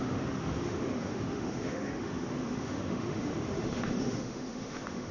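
Countryside outdoor ambience: a steady low rumble with a faint hum, faint high ticks about once a second, and a few short bird chirps around the middle.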